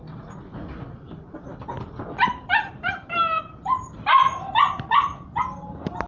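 German shepherd puppy yelping: a quick run of short, high calls that each drop in pitch, starting about two seconds in, with a few more near the end.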